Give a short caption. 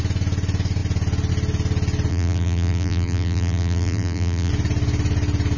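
Outrigger boat's engine running steadily under way, an even rapid chugging.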